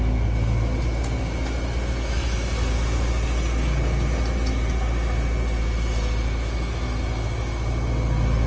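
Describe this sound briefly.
Diesel engine of a Sumitomo SH long-reach excavator running under hydraulic load while it digs mud from the riverbed.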